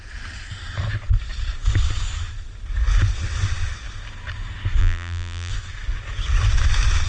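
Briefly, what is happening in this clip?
Wind buffeting an action camera's microphone while skiing downhill, a steady low rumble, with the hiss of skis scraping over hard-packed snow rising and fading in repeated swells.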